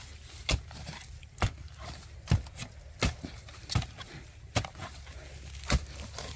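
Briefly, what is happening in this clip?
A wooden-handled hoe striking into soil again and again, digging a hole.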